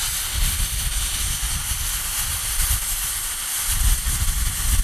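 Air hissing steadily out of a pickup truck's off-road tyre through a deflator on the valve stem: the tyre being aired down for rough, unpaved tracks.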